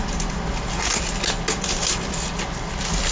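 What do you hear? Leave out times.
Plastic shrink wrap being picked at, torn and peeled off a metal trading-card tin, with crinkling and crackling.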